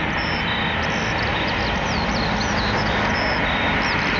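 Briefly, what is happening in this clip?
Airliner engines whining steadily.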